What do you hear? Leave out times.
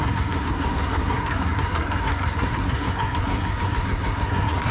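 Massey Ferguson 200 Turf tractor's three-cylinder diesel engine running roughly on a temporary fuel can.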